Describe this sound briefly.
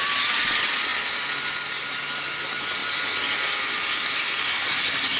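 Bachmann HO-scale EMD F7 model locomotive running around the track: its small electric motor and gears whine and buzz steadily, the pitch wavering a little.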